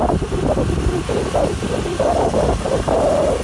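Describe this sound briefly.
Wind buffeting the microphone of a moving Honda Activa 5G scooter, a heavy rumble with road and engine noise underneath.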